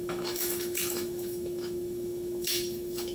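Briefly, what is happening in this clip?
Close-mic chewing and biting of a triple meat hamburger.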